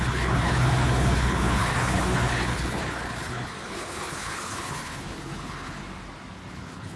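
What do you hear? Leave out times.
A motor vehicle passing close by.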